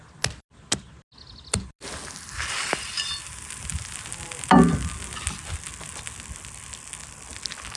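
Hot food sizzling, as on a griddle, starting about one and a half seconds in after three sharp clicks, with one loud sharp clack about four seconds in.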